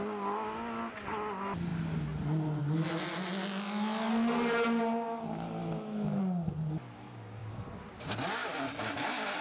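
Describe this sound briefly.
Rally car engines at full throttle as the cars race past one after another, pitch climbing and dropping with each gear change.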